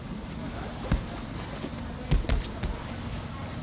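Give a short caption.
Two grapplers in gis drilling on foam mats: scattered thuds and slaps of bodies, hands and feet landing on the mat, with rustling and shuffling between them.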